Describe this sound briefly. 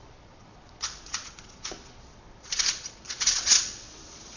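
Fast, irregular bursts of plastic clicking and clacking from a 3x3 speed cube (a Park Signature Edition) being turned during a timed speedsolve, with brief pauses between the bursts.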